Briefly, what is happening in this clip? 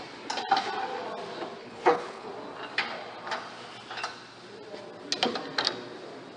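Irregular metallic clicks and knocks of hand tools on a Caterpillar C7 ACERT diesel engine as it is barred over by hand to the next cylinder's top dead center, with one sharper knock late on. Faint voices in the background.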